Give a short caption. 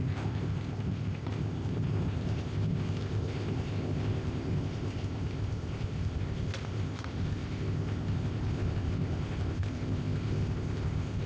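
Steady low rumble of a car's engine and tyres heard from inside the cabin while driving in traffic.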